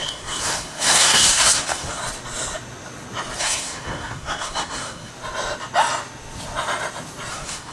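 A young woman breathing hard in a series of breathy pants and gasps, the frightened breathing of someone hiding.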